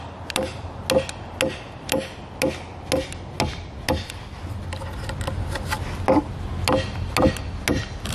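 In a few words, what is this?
hand tools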